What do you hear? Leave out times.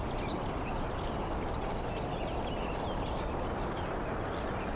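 Steady rush of wind and road noise on a moving camera.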